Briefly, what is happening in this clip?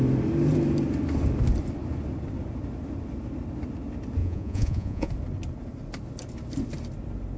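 Volkswagen Phaeton heard from inside the cabin: a low engine and road hum whose pitch rises and falls.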